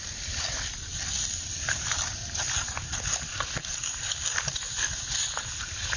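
Dry, ripe wheat stalks rustling and crackling as the crop is cut and handled, with scattered sharp ticks.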